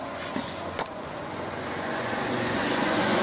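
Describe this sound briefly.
Road traffic passing close by.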